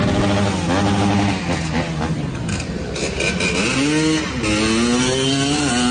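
A dirt bike's engine accelerating past, its note climbing, dropping back briefly twice and climbing again, over the running of other motorcycle engines.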